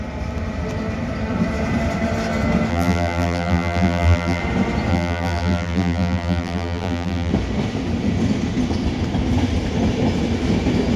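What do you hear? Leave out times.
Night train hauled by two FS E.402B electric locomotives running past, its wheels rumbling and clattering on the rails.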